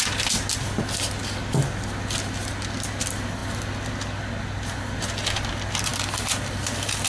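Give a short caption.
Wax paper crinkling as gloved hands fold a sheet around a bar of soap. The crackles come in irregular bunches.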